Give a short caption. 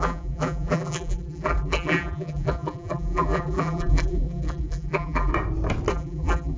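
Screwdriver backing out screws from the metal end plate of a photocopier drum unit: a rapid, irregular run of small metallic clicks and scrapes over a steady low hum.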